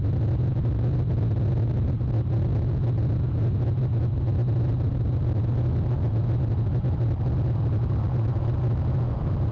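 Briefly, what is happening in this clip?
A steady, loud low rumble that does not change.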